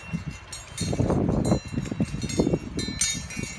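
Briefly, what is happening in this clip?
Wind chime of hanging metal fishing lures clinking in the breeze: scattered sharp metallic clinks, each ringing briefly. Gusts of wind buffet the microphone as a loud uneven rumble underneath.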